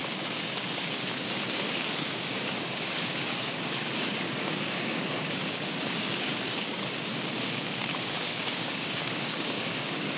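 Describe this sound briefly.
Forest fire burning: a steady noisy rush without a break.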